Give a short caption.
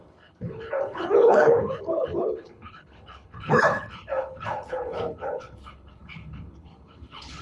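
A four-month-old puppy barking and yipping in repeated bursts.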